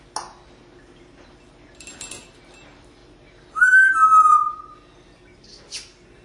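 African grey parrot making a string of short calls: a click, a scratchy burst, then a loud whistle about three and a half seconds in that drops slightly in pitch, followed by brief chirps.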